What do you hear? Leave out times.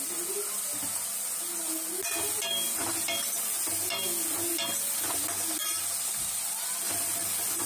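Chopped tomatoes, onions and green chillies sizzling in oil in a metal kadai as they soften.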